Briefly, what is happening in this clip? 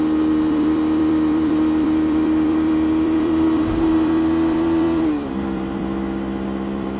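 Stock Yamaha YZF-R3's 321 cc parallel-twin engine and exhaust on the move.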